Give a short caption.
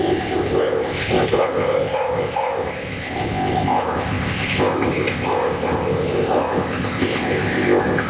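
Amtrak diesel passenger locomotive sounding its air horn in a series of chord blasts with short breaks as it approaches.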